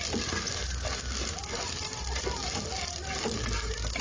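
Dry rice grains stirred and scraped with a spoon in a nonstick pot while being browned before the water goes in: a gritty rustle with many small clicks of the spoon.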